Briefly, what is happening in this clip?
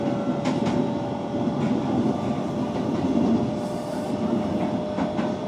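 Osaka Metro 66 series electric train running: a steady rumble of wheels on rail under a motor whine that rises slowly in pitch, with scattered clicks of wheels over rail joints.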